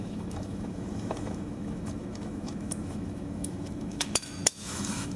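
Metal tools and lug bolts clinking as the bolts come off a tractor's rear wheel: a few light clicks, then two sharp, ringing metal clinks about four seconds in, followed by a brief rustle. A steady low hum runs underneath.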